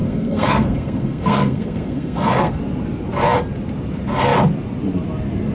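Turning chisel cutting wood on a foot-treadle pole lathe while turning a wooden honey dipper: five cutting strokes about a second apart, one for each turn of the work towards the tool. The strokes stop a little before four and a half seconds in.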